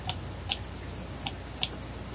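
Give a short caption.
Computer mouse clicking: about eight short, sharp clicks at irregular intervals, several in quick pairs, over a faint steady hum.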